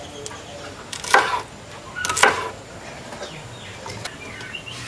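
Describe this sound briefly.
Kitchen knife chopping vegetables on a wooden cutting board.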